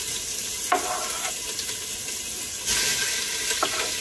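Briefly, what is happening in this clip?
Cubed raw chicken sizzling in hot olive oil in an Instant Pot on the sauté setting.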